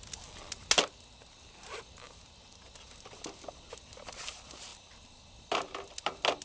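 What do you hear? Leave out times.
Wood fire crackling in a hexagonal metal fire pit, with scattered sharp pops over a steady hiss.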